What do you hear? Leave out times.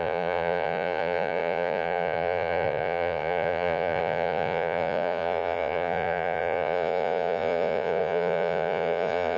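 Quadcopter drone's electric motors and propellers whirring steadily, heard close up from the drone's onboard camera.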